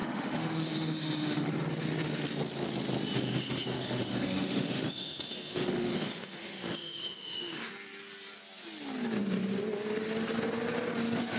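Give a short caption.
A stream of motorcycles riding past one after another, engines running and revving.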